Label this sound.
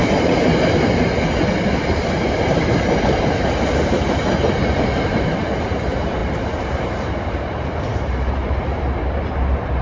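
train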